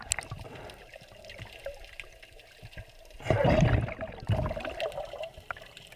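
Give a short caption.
Water sloshing and gurgling around a handheld camera at and just below the sea surface while snorkeling, with scattered small clicks.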